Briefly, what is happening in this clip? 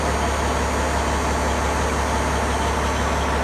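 Diesel engine of a 2005 Freightliner Columbia 120 sounding through a 6-inch Dynaflex straight exhaust stack.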